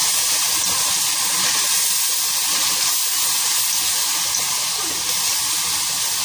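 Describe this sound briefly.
Onion, ginger and garlic masala sizzling in hot oil in a steel pot as freshly added chili powder, turmeric and chili flakes are fried in, stirred with a slotted spatula.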